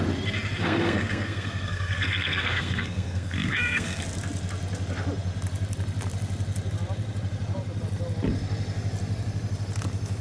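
An engine idling with a steady low, rapid throb, with people talking in the background. A short, wavering high-pitched call comes about three and a half seconds in.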